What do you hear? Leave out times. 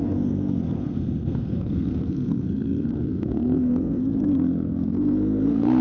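Pitster Pro LXR250f 250cc four-stroke dirt bike engine at race pace, heard from on board. It revs up and drops back again and again as the throttle opens and closes through gears and turns, with a few sharp knocks along the way.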